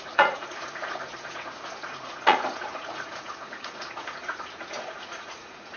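A wooden spatula turning fish pieces in a nonstick wok of simmering gravy, with faint wet bubbling and stirring. The spatula knocks sharply against the pan twice, a little under half a second in and again about two seconds later.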